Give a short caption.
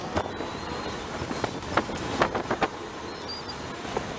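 Converted minivan ice cream truck driving, heard from inside.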